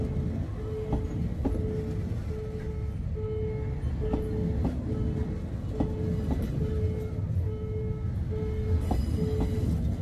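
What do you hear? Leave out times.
Passenger train coaches rolling slowly past at close range: a low rumble.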